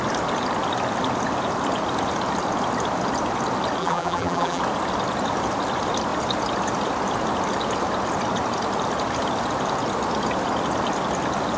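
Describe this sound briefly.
Small forest brook or spring running steadily: a continuous, even rush of flowing water.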